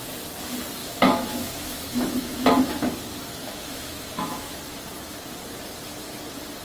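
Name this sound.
stirring pot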